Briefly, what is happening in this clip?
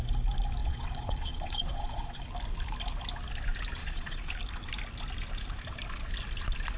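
Steady trickle and splash of water pouring into a turtle tank from a filter return, heard with the microphone under the water, with a few sharp clicks.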